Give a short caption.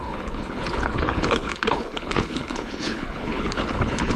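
Mountain bike riding fast over a rocky, rooty trail: tyres rumbling over stones and roots, with frequent sharp rattles and knocks from the bike over a steady rush of noise.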